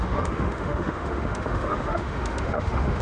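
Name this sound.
wind noise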